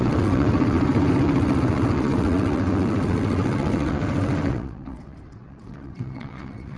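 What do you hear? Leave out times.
Multi-head commercial embroidery machine running, its needle heads stitching together in a dense, steady mechanical clatter.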